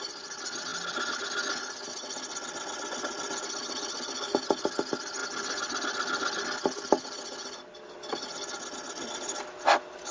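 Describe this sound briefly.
A sharpening stone on a guided-rod knife sharpener rubbed back and forth along a kitchen knife's edge, a steady rasping scrape.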